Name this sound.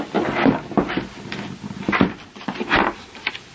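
rifle case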